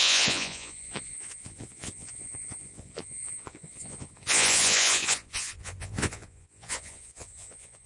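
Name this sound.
disc cutter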